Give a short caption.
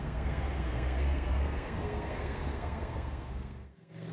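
Loud, steady rumble and hiss of road traffic, with most of its weight deep in the bass.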